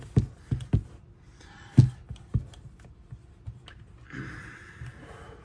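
Handling noise from two small revolvers, an H&R 732 and a Ruger LCR-X, held together in the hands: a run of light knocks and clicks as the guns bump against each other and are shifted into line, the loudest about one and a half seconds in, then fainter ticks.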